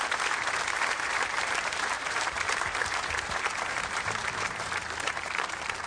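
Audience applauding, a dense steady clatter of many hands clapping that slowly eases off toward the end.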